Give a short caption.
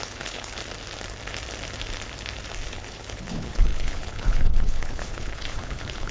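Hot sugar syrup poured over freshly baked hot baklava, the pastry sizzling and crackling as it soaks up the syrup.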